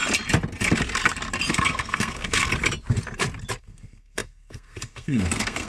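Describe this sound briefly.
Hands rummaging through a cluttered box of tools and parts: rapid, irregular clattering and knocking of hard objects.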